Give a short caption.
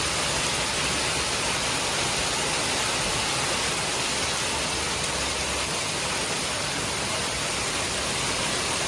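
Hail and heavy rain falling on a corrugated metal patio roof and the yard around it: a dense, steady hiss of countless small impacts that does not let up.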